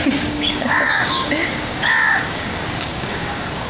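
A crow cawing twice, about a second in and again just after two seconds, over a steady high-pitched background whine.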